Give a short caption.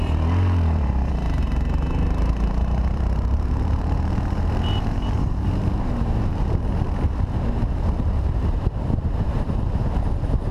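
Motorcycle engine heard from the rider's helmet camera, with wind rushing over the microphone.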